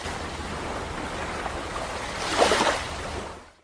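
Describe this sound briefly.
Ocean surf: a steady rush of breaking waves.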